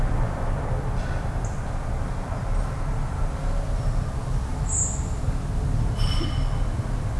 Frohnhausen, Essen, Deutschland - backyard ambience
Essen, backyard evening ambience
(Sony PCM D50, DPA4060)
Essen, Germany, 12 October 2014